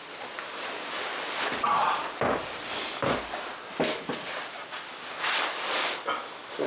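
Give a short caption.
Rustling of a heavy nylon parka and winter gear being taken off, with scattered knocks and clicks as mitts and a hat are hung on wall hooks.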